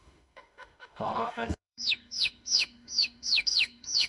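A brief shout about a second in, then a quick run of loud, high chirps, each falling in pitch, about two and a half a second, over a steady low hum.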